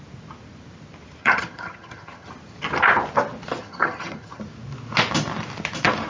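Pages of a picture book being turned: a few short paper rustles and flicks, the loudest about halfway through.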